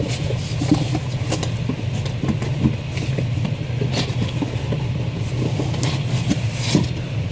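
Comic books and cardboard rustling and tapping as they are handled and lifted out of a shipping box, with a few sharper clicks, over a steady low hum.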